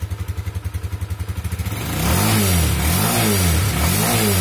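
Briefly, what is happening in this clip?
Exhaust of a new, freshly assembled Mustang Region 200 motorcycle idling steadily.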